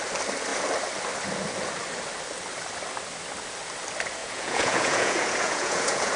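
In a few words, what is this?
waves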